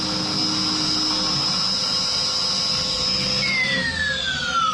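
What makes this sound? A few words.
CNC mill spindle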